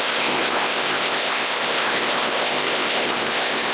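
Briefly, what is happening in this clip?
Loud, steady wind noise buffeting the microphone of a camera mounted on a road bike's handlebars while riding at speed.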